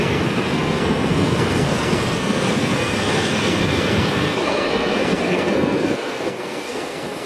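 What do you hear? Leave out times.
A long passenger train rolling past close by as it gathers speed, with the steady rumble and clickety-clack of locomotive and coach wheels on the rails.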